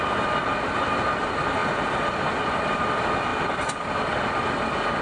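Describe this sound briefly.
Pacific National NR class diesel-electric locomotive (GE Cv40-9i) running steadily under power alongside a moving car, heard from the car. A continuous drone with a steady whine in it, mixed with road and wind noise.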